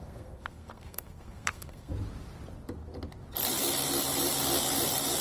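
A few light metal clicks, then a cordless electric ratchet starts suddenly about two-thirds of the way in and runs steadily, spinning the 10 mm nut down onto the negative battery terminal post.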